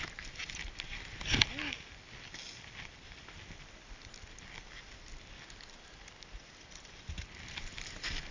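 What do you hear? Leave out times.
Skis swishing over snow in irregular surges.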